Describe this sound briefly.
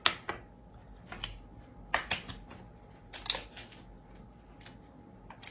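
Handling of diamond-painting kit packaging: small plastic drill bags crinkling and tearing, with irregular clicks and taps of small plastic storage containers.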